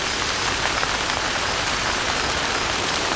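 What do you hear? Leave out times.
Dry grass and brush burning in a wildfire.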